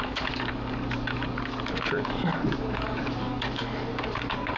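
Typing on a computer keyboard: a run of irregular key clicks, about four or five a second, over a steady low hum.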